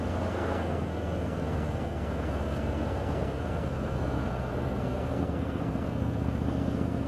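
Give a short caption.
Harley-Davidson V-twin engine running steadily while the motorcycle is ridden along the road.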